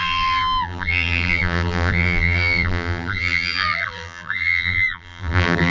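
Two female riders on a slingshot ride screaming as they are launched upward: about five long held screams, the first with both voices together, breaking into shorter cries near the end, over a low rush of wind on the microphone.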